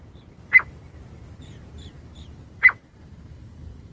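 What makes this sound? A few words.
francolin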